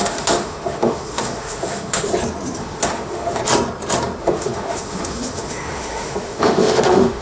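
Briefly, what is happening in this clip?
Scattered clicks and metal knocks of a benchtop drill press being adjusted by hand, its motor switched off.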